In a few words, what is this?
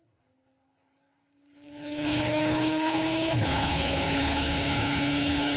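car engine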